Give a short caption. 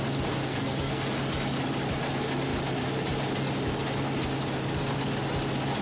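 Combine harvester at work, its reel and cutter bar taking in standing grain: a loud, steady drone of engine and machinery with a constant low hum.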